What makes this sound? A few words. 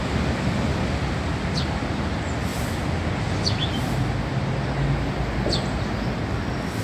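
sparrow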